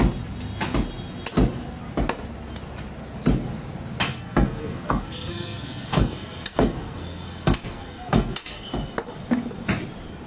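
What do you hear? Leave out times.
Butcher chopping goat meat with a heavy blade.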